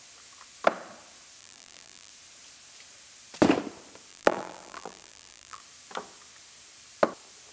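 Hard plastic parts of an EVAP vent solenoid and vapor canister being handled and set down on a wooden workbench: sharp clacks about a second in, two louder ones around the middle and another near the end, with lighter taps between.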